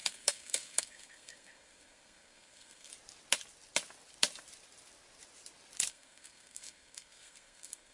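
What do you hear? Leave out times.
Dry sticks and twigs snapping and crackling at a small smoky wood fire as it is fed with sticks.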